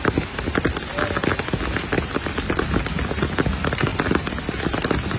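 Steady rain pattering on leaves and branches, a dense run of irregular drop hits.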